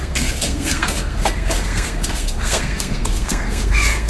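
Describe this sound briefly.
A knife scraping scales off a fish on a wooden chopping block: a run of short, sharp scratchy strokes.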